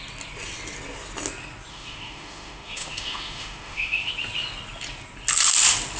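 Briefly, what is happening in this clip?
Close-miked eating noises from a mouthful of chicken soto with a krupuk cracker: quiet chewing.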